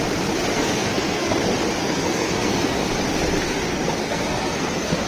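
A small rocky stream rushing over stones: a steady, even rush of flowing water close by.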